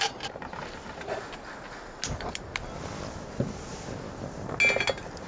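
Camp cookware and utensils clinking and tapping while coffee is being set up: a few light clicks and knocks, then one louder clatter with a brief metallic ring about four and a half seconds in.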